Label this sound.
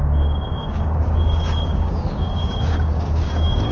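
reversing alarm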